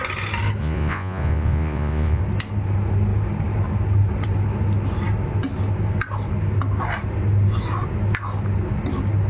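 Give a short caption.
Metal spoon scraping and clinking against a metal cooking pan while stirring a thick curry gravy with peas, in irregular strokes over a steady low hum.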